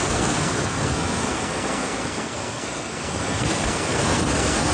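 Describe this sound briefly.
Sea surf washing against a breakwater.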